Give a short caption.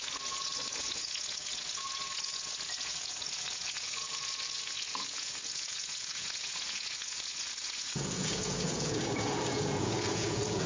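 Potato-and-cheese patties sizzling steadily as they fry in oil in a skillet. Short ringing tones of wind chimes come and go over the sizzle.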